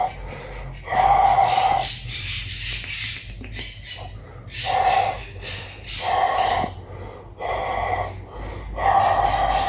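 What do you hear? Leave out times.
A man's long, breathy exhalations, about seven of them with short pauses between, blown onto a wet house sparrow held against his chest to warm and dry it.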